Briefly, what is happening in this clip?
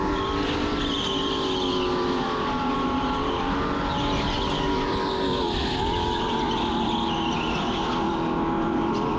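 Electric go-kart's motor whining steadily, its pitch rising and falling with speed through the corners, with the tyres squealing briefly several times.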